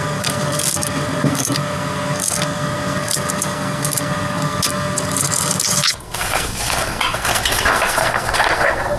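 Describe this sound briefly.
Hands handling a cardboard box of hookup wire spools: rustling and scraping of the cardboard with light clicks and taps of the wire and spools.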